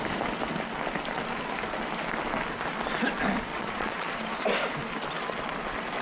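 Mountain bike tyres rolling over a gravel track: a steady crackling noise scattered with small clicks, with a couple of brief louder bumps in the middle.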